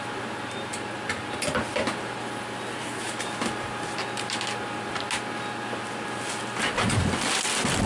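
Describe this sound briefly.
Intermittent clicks, taps and light knocks of plastic laptop parts being handled and fitted together.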